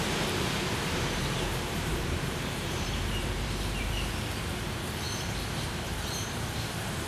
cars driving on wet suburban street with ambience.